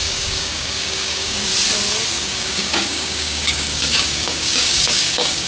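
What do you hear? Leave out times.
Squid and long beans frying in sauce in a hot wok, sizzling steadily while a metal wok turner stirs them.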